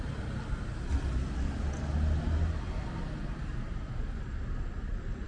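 City street traffic: the low engine rumble of a passing motor vehicle, strongest between about a half and two and a half seconds in, over a steady traffic hum.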